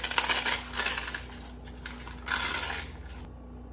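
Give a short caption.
Paper wrapper of a refrigerated biscuit can being torn and crinkled, in two rustling bursts.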